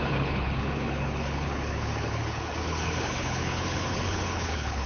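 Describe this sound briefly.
Automated side-loader garbage truck's engine running as the truck drives between stops.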